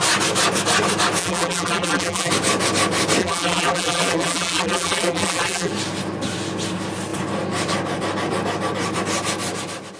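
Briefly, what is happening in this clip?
Shinto saw rasp scraping wood from a Stratocaster body in rapid back-and-forth strokes, hogging out the rib cage contour.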